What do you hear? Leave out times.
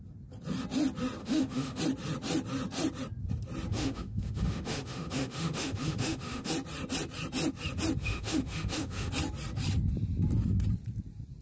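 Japanese-style pull saw cutting wood in quick, even back-and-forth strokes.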